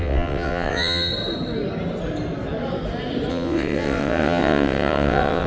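Voices of coaches and spectators calling out across a gym that echoes, with a heavy thump at the very start.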